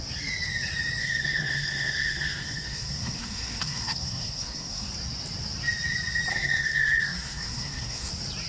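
Steady high insect drone. Two long, level whistle-like tones stand out, one near the start lasting about two seconds and another about five and a half seconds in. Two sharp clicks come about three and a half seconds in.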